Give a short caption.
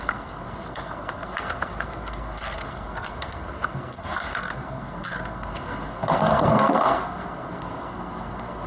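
Nylon cable ties being ratcheted tight around wiring in an engine bay, with scattered small clicks and rustles of plastic and loom handled by hand.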